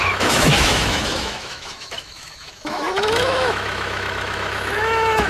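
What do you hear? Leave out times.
Mini tractor running steadily with an engine-like drone.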